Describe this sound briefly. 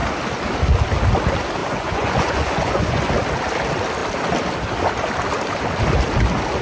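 Water rushing steadily through a breach torn in a beaver dam, the pent-up pond draining through the gap, with a few low thumps.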